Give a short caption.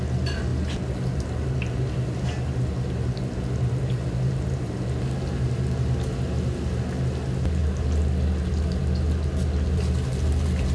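Restaurant kitchen noise: a steady low rumble, like burners and extraction running, under an even hiss, with scattered light clinks of utensils.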